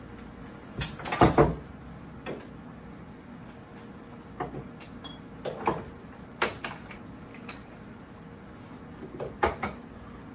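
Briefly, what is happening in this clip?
Household items being moved and set down on a kitchen countertop during cleaning: scattered knocks and clinks.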